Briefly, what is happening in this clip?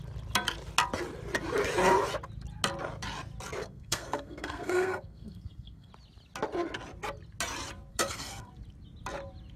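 Metal spatula scraping and clanking against a large aluminium pot of pork broth.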